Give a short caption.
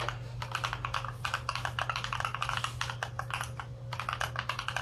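Fast typing on a custom mechanical keyboard with Holy Panda tactile switches lubed with Tribosys 3203, an FR4 plate, PBT keycaps and foam in the case.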